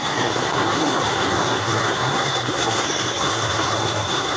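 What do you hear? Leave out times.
Bandsaw running steadily, its blade cutting a curve through an end-grain hardwood chopping board as the board is fed by hand.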